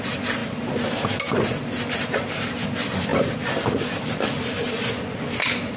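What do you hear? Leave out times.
Metal brake drum being scrubbed and handled while it is washed: a handful of sharp metallic clinks and knocks at uneven intervals.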